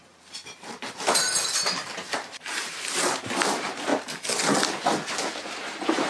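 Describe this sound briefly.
Old wall lining being torn down by hand. A few sharp cracks come first.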